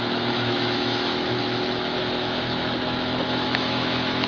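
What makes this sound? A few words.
boat engine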